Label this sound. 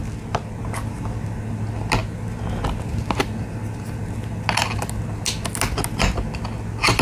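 handling noise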